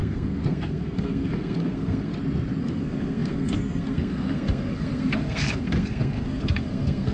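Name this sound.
steam locomotive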